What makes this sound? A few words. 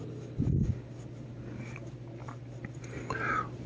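cat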